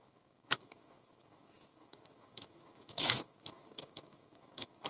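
Hands handling a foundation tube and its crinkly packaging: scattered small clicks and ticks, with a brief louder crinkling rustle about three seconds in.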